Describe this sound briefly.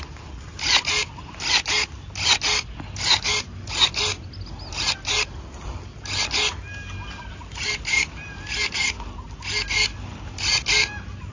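Cordless 21-volt electric pruning shears cutting shrub twigs over and over.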